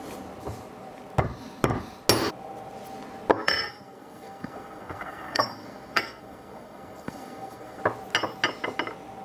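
Hammer tapping the cut post of a copper rivet backed by a steel block: irregular light strikes with a brief metallic ring, then a quick run of several taps near the end. The post is being peened over to smooth down the sharp burr left by the nippers.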